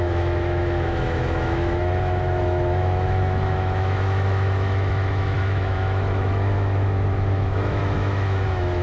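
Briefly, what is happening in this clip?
Tohatsu 25 hp outboard motor running steadily with the boat under way.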